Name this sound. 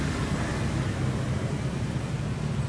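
vehicle engine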